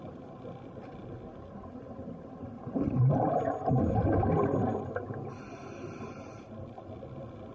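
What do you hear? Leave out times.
A scuba diver exhaling through the regulator, heard underwater through the camera housing.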